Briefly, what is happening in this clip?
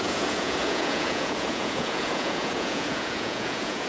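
Double-stack intermodal freight train passing, with the steady noise of its container well cars' wheels rolling on the rails the whole time.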